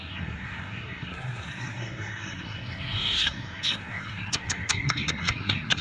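Small birds chirping steadily in the background. From about four seconds in, a rapid, even run of sharp clicks, several a second, sounds over them and is the loudest thing heard.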